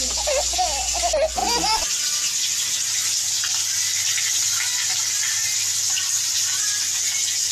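Catla fish steaks sizzling as they shallow-fry in hot oil in a pan: a steady hiss with light scattered crackles.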